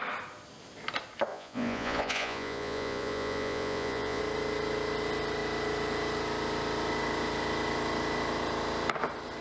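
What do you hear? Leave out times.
A few light metal clinks of tools being handled.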